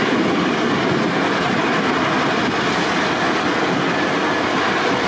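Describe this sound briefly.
Heavy snow-clearing machinery and vehicles running, a steady noise with no distinct events.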